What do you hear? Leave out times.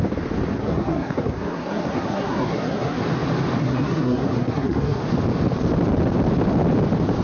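Loud wind buffeting a microphone that is moving at downhill skating speed, with a steady low road rumble beneath it.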